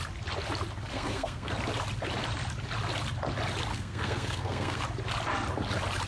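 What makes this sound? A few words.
wading footsteps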